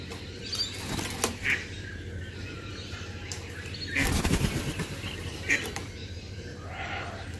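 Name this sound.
bird wings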